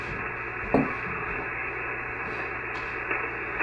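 HF ham radio transceiver on 40 meters putting out a steady hiss of band noise from its receiver while the dial is tuned in search of a clear frequency, with a short click about a second in.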